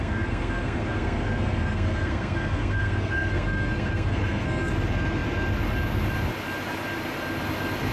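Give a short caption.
CSX freight train running out of sight.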